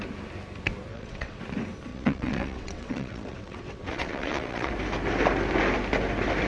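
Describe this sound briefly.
Horses moving on a dirt street, with hooves and street noise, heard through the hiss and crackle of an old film soundtrack.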